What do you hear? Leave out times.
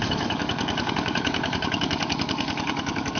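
Kubota ZT140 single-cylinder diesel engine on a two-wheel walking tractor, running steadily with an even, fast firing beat as the tractor's cage wheels work through a flooded rice paddy.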